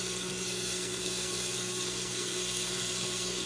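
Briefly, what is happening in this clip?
A steady hum with a constant hiss underneath, unchanging throughout; no other sound stands out.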